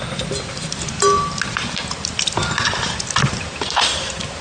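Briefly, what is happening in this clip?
Scattered light clicks and knocks of small hard objects.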